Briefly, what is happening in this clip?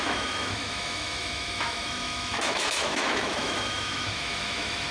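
Hydraulic crimping machine curving a corrugated metal roof panel.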